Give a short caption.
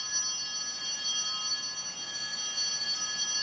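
Altar bell rung at the elevation of the chalice after the consecration.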